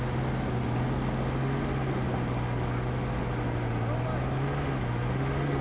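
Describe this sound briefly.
Snowmobile engine running at a steady pitch.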